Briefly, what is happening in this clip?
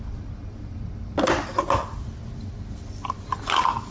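Plastic clicks and knocks from the lid and parts of a Makita DCM501Z cordless coffee maker as they are opened and handled.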